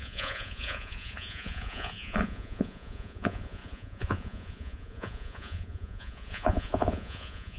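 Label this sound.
pouring juice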